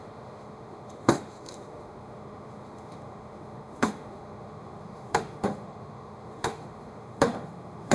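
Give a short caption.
A hollow plastic toy bat being swung against a hard surface.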